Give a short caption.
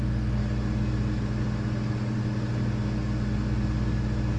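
Steady low mechanical hum with an even hiss over it.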